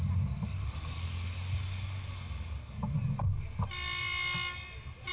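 A car horn sounds from about four seconds in, breaks off briefly and sounds again near the end, over a steady low engine rumble. A single sharp knock comes just before the horn.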